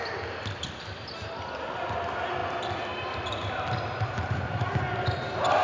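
Basketball game on court in an almost empty hall: the ball bouncing and feet thudding on the floor, short sneaker squeaks, and players' voices, with no crowd noise.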